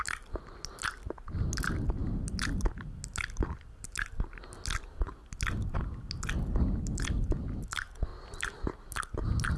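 Wet ASMR mouth sounds made right at the microphone with hands cupped around it: irregular tongue clicks and lip pops, several a second, with a low muffled rumble at times.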